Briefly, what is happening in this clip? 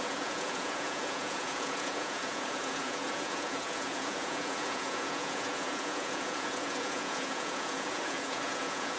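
Steady heavy rainfall, an even unbroken wash of noise with a faint steady hum running under it.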